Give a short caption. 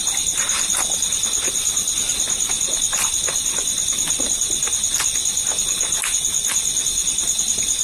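Insects chirring steadily in a rapid pulsing rhythm, with soft eating sounds and a few sharp clicks.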